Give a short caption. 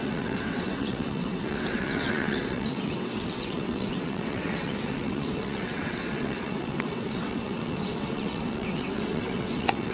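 Outdoor ambience: a steady low background hiss and rumble.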